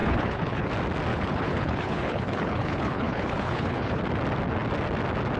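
Strong wind buffeting the microphone, a loud, steady rush. It cuts off suddenly near the end.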